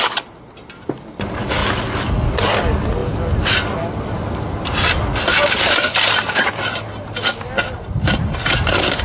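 Two shovels digging into soil: a run of irregular scrapes and crunches as the blades cut and lift dirt. A brief burst of noise comes at the very start, before the digging.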